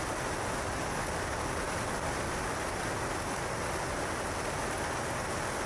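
Steady, even rushing hiss of running water, unbroken, with a few faint ticks.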